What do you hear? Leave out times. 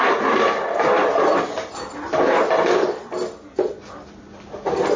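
A dog shoving a bowl across a tile floor with its nose.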